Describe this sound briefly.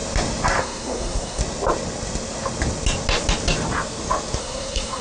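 Eggs being cracked against a mixing bowl and added to the batter: scattered sharp taps and clinks on the bowl.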